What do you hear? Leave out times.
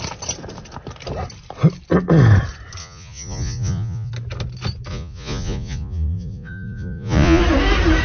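Knocks, clicks and rustling of someone moving about and getting into a car, and a short beep.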